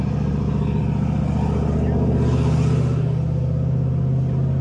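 A car engine idling steadily, with a brief hiss about two and a half seconds in.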